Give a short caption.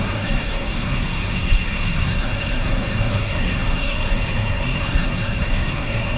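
Tractor engine running steadily while driving across a field, heard from inside the cab, with a thin steady high whine. There are a few short knocks or rattles along the way.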